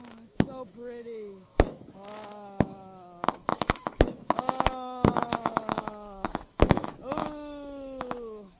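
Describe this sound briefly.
Fireworks going off.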